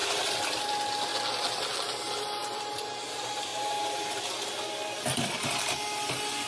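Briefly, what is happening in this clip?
Roborock S5 robot vacuum running on carpet: the steady, slightly tonal whine of its suction fan and brush motors, with about six sharp clicks and rattles scattered through, as it picks up scattered cereal.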